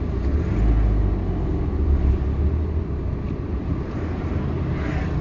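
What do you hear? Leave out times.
Low rumble of a car's engine and road noise heard inside its cabin in slow town traffic.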